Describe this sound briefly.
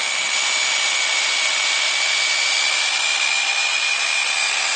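KOR-IT K-806 electric core drill (1500 W, 110 V motor) running steadily on its stand, its diamond core bit cutting into a concrete slab. A high whine wavers slightly in pitch over a steady grinding noise.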